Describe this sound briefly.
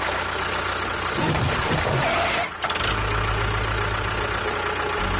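Engine-like running sound of a miniature construction vehicle.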